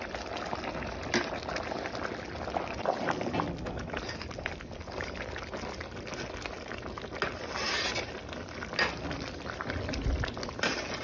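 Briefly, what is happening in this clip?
Pot of chicken biryani rice boiling in spiced stock, a steady bubbling hiss, with a few sharp clinks of a metal slotted spoon against the pot.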